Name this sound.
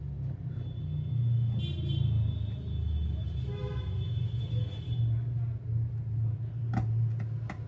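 vehicle horn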